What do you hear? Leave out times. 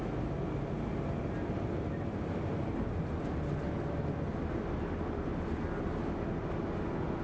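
A 2001 Nova Bus RTS-06 transit bus running, heard from inside.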